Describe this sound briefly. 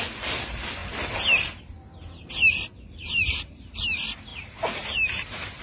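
Young caged songbird calling.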